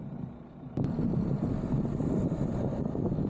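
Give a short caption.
Uneven rumble of wind buffeting a car-mounted camera, mixed with tyre and road noise from a car driving over a dirt track. The noise sags briefly.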